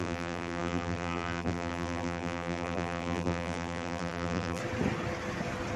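Road and engine noise heard from inside a moving vehicle at speed: a steady rumble with a constant hum running under it.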